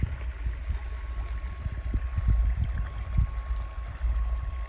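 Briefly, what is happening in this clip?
Water pumped through a Gold Hog Piglet highbanker, spraying into the hopper and rushing down the sluice box into a pool as a steady splashing rush, with irregular low knocks.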